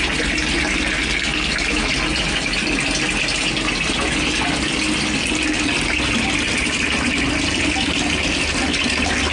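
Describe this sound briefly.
Thin streams of water pouring from PVC pipe spouts into a backyard fish pond, a steady splashing trickle where the water falls onto the pond's surface.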